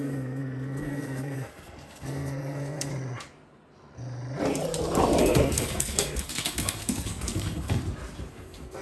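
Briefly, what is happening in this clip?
Rottweilers growling low and steady in long bouts while tugging on a rope toy.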